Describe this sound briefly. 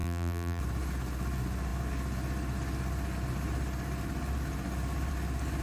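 A small boat's engine running steadily, heard from on board while under way.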